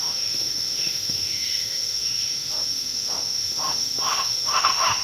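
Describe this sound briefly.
Chachalacas (guacharacas) calling in loud bursts of rapid, repeated notes.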